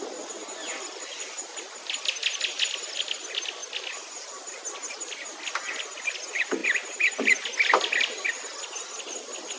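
Outdoor natural ambience: a steady, high insect-like trilling with scattered short bird chirps, which bunch up and grow louder about two thirds of the way through, over a light hiss.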